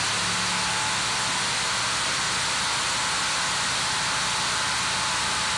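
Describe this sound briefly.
Sawmill headrig band saw and its machinery running with a loud, even rushing noise.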